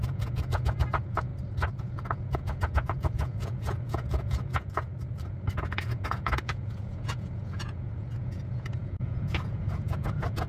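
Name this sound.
knife chopping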